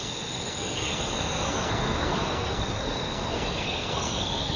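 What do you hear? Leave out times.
Forest soundscape: an insect's steady high trill runs throughout.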